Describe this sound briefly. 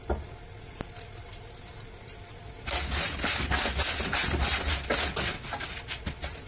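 Raw cauliflower florets being tossed by hand on a metal baking tray.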